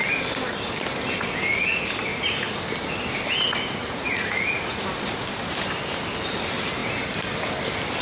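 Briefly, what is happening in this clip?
Tropical forest ambience: insects hold several steady high-pitched tones while birds give many short, down-sweeping chirps again and again.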